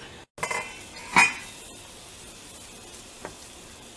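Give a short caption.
A spoon knocking against a stainless steel pot while stirring ginger slices in boiling water. There is one loud knock early on.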